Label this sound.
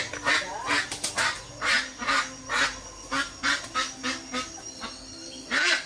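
duck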